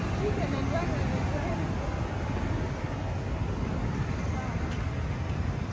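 Steady city street traffic noise with a low rumble of vehicles, and indistinct voices in the first second or so.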